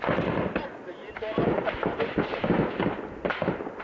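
Heavy, irregular small-arms gunfire in a firefight: many overlapping shots, with a brief lull about a second in.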